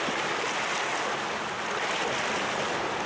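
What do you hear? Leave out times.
Sea waves washing in with wind.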